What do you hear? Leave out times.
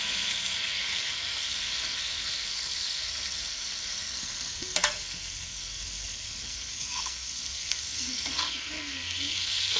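Chopped onions sizzling as they fry on a hot iron griddle pan over a wood fire, with a metal spatula scraping and tapping now and then as they are stirred.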